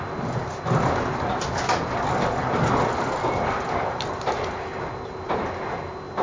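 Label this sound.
train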